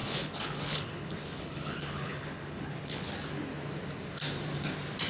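Scissors snipping through thin paper, a run of short cuts trimming small strips, with the sharpest snips near the end.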